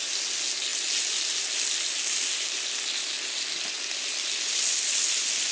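Pork neck sizzling steadily on a hot grill plate.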